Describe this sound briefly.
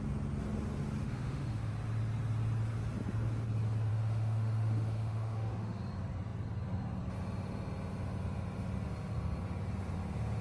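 Yanmar Arashio DE31F fishing boat running underway: a steady low engine drone that shifts slightly in pitch a few times, over the rush of water from the wake along the hull.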